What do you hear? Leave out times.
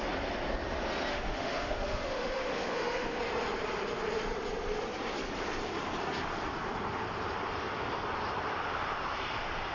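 Airliner engines making a steady rushing noise.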